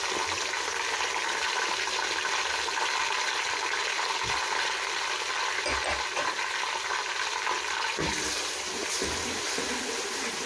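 Ginger-garlic paste and golden-fried onions sizzling steadily in hot oil, stirred in the pan, with a few short knocks of the stirring utensil against the pan.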